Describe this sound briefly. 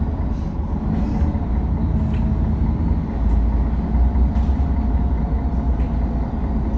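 Interior of a MAN A23 articulated city bus on the move.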